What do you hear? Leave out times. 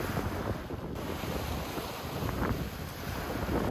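Small waves breaking and washing over rocks and pebbles at the shoreline, under wind buffeting the microphone.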